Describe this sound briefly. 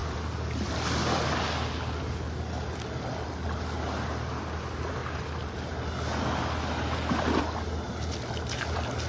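Gentle surf.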